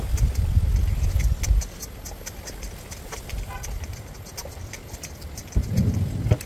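Moose steak and bologna frying in a pan on a portable gas camp stove, sizzling with many small crackles and pops. A low rumble runs through the first two seconds and comes back briefly near the end.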